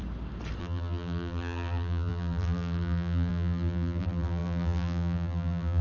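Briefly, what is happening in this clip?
Dry marsh reeds and brush rustling and snapping in a few short, sharp cracks as someone pushes along a pond's edge, over a steady low rumble.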